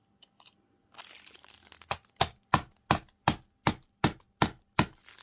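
A small hammer tapping a pin back into a metal watch bracelet link seated in a pin holder: about nine sharp, evenly spaced taps, roughly three a second, after a short rustle of handling.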